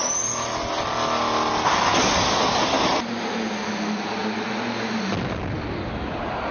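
A twin-turbo diesel engine on a dynamometer running away, its whine rising steadily in pitch for about two seconds. Partway through, the sound cuts to a pulling tractor's engine running hard.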